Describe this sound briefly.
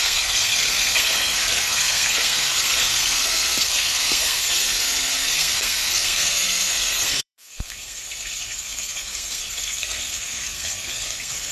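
Rohu (rui) fish pieces frying in very hot oil in a kadai: a steady, hissing sizzle.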